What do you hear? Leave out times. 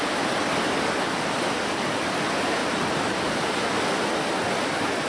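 Fast whitewater rapids on the Niagara River rushing past the bank: a loud, steady wash of water noise that never lets up.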